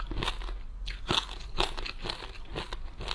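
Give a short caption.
Chewing frozen passion fruit pulp: a rapid, continuous run of crisp crunches as the frozen pulp and its seeds break between the teeth.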